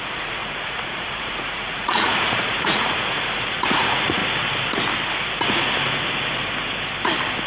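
Tennis ball being struck by rackets on a grass court during a rally: a string of sharp pops that starts about one and a half seconds in and comes roughly once a second.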